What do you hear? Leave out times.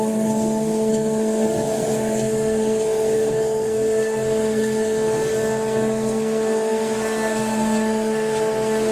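AMANO walk-behind floor scrubber running as it moves along, a steady motor hum with a constant pitched tone over a whooshing noise.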